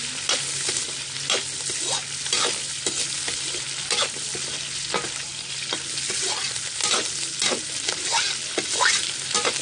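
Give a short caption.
Chopped onions sizzling in hot oil in an iron kadai, stirred with a perforated metal spoon that scrapes and clinks against the pan many times.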